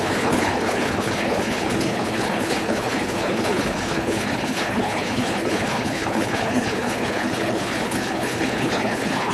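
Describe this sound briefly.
Solna 225 Plus sheet-fed offset printing press running: a loud, steady, rapid mechanical clatter over a constant hum.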